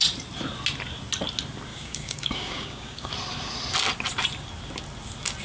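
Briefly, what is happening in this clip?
Close-up eating sounds: sucking and slurping at a piece of boiled shellfish and sauce-covered fingers.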